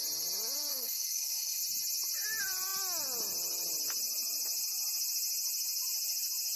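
A tabby stray cat meowing at a person twice: a call that trails off about a second in, then a longer one with a rise and fall about two and a half seconds in. Both sound over a loud, steady, high-pitched chorus of insects.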